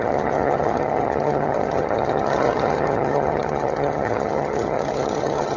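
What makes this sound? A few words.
go-kart engine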